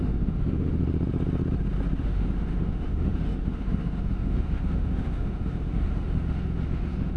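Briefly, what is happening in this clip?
Triumph Speed Twin 1200's parallel-twin engine running while riding.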